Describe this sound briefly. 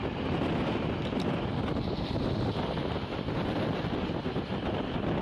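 Wind buffeting the microphone over the steady running noise of a passenger train, heard from an open carriage window.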